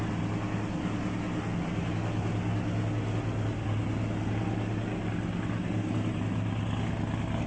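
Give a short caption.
Twin-turbo LSX V8 drag-car engine idling steadily, a loud, even low hum.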